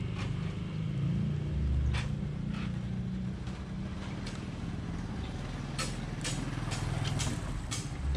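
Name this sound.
vehicle engine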